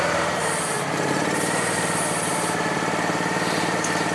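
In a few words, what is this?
boat motor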